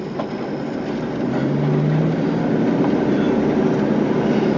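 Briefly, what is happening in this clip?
Jeep Wrangler TJ's engine and road noise heard from inside the cab while driving.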